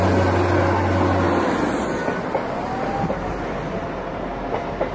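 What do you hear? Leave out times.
Arriva Trains Wales Class 175 diesel multiple unit moving away along the track.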